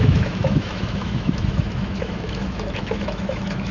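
Water from a garden hose running steadily through a muslin bag of small animal bones and pouring into a galvanised metal bucket of rinse water.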